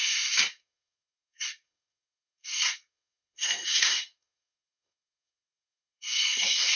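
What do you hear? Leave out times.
Small gear motor of a plastic solar robot kit whirring in about seven short raspy spurts, stopping and starting as the Beetle-bot struggles to walk under lamp light.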